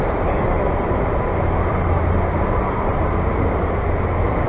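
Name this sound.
model train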